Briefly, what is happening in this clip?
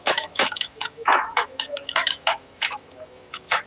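Computer keyboard typing: quick clusters of keystroke clicks.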